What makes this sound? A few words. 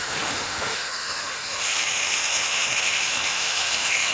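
angle grinder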